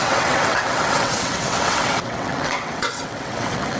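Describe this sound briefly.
Gai lan (Chinese broccoli) and mushrooms sizzling in a stainless steel wok as a metal spatula stirs and tosses them, with a few sharp clinks of the spatula against the pan.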